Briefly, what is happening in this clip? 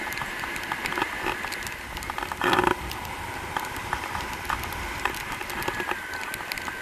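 Wind rushing and crackling over an action camera's microphone in a tandem paraglider flight, steady and loud throughout. A faint wavering whistle runs under it for about the first two-thirds.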